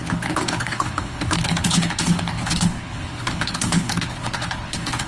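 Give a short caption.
Typing on a computer keyboard: an irregular, fast run of keystrokes as a question is typed.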